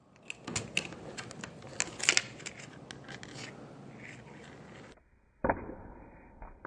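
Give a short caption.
A cat's paw and claws batting and dragging a flat plastic toy across a wooden floor under a door.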